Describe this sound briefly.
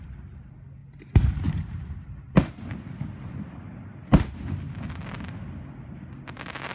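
Aerial firework shells bursting in the sky.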